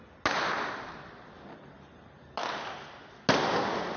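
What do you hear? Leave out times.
Aerial fireworks bursting.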